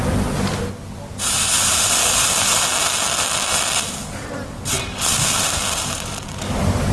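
Soldering flux sizzling under a hot soldering iron tip as small brass lure parts are soldered together. There are two hissing spells, one of about two and a half seconds starting about one and a half seconds in, and a shorter one a second later.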